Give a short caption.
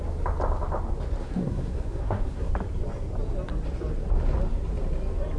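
Indoor bowls hall ambience: a steady low hum with faint, distant chatter of voices and a few light knocks.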